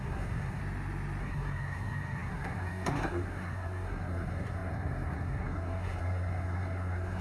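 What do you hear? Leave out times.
Old hydraulic excavator's diesel engine running steadily as it digs mud.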